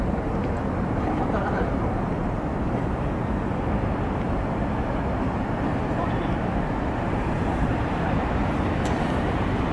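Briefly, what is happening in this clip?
Steady outdoor urban background noise, mostly a low rumble.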